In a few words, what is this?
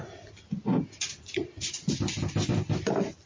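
cauldron lid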